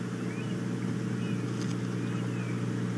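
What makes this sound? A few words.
mechanical hum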